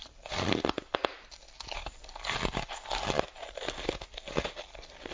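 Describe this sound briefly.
Ice blocks coated in matcha powder being bitten and chewed close to a clip-on microphone: a dense run of crisp crunches and crackles.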